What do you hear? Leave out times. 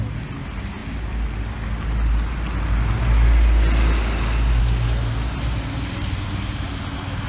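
Street traffic: a car driving by close on a wet, slushy road.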